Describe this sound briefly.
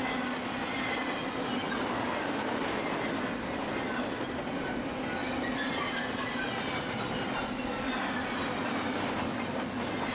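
Freight cars of a BNSF intermodal stack train rolling steadily past: wheels on rail with a clickety-clack over the joints and faint wheel squeal.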